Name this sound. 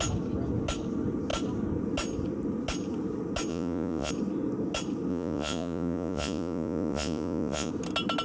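hammer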